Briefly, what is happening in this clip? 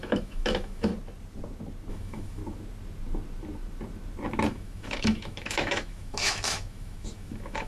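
Scattered small clicks and taps of a screwdriver backing out the screws of the CPU-cooler retention bracket on an AM4 motherboard, with the loosened screws and bracket parts set down on a table.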